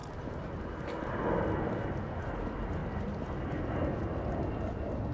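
Steady low rumble of a jet airliner passing over, swelling slightly about one and a half seconds in.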